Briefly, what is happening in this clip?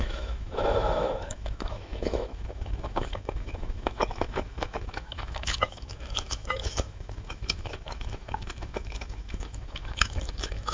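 Close-miked eating: a man chewing bakso aci (chewy tapioca meatballs) and instant noodles in spicy soup.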